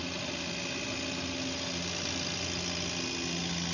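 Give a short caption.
Light aircraft's piston propeller engine running steadily at low taxi power, heard from inside the cockpit.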